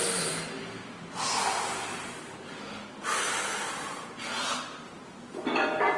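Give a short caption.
A weightlifter breathing hard through the nose and mouth while bracing over a heavy barbell between deadlift reps.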